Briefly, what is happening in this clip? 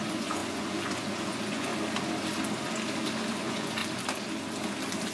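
Hot deep-fryer oil sizzling steadily as small loach fry in it, with a low steady hum underneath. A few sharp clicks come from long wooden cooking chopsticks stirring in the fryer.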